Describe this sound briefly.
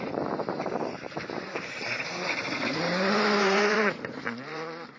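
Skoda Fabia R5 rally car's turbocharged four-cylinder engine at full throttle as the car approaches and passes at speed on gravel.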